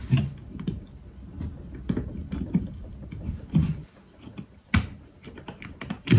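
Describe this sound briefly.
Light plastic clicks and taps as a curling iron's plastic housing is handled and its top cover is pressed back into place, with a few sharper knocks scattered through.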